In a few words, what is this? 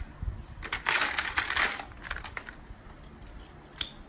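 toy cars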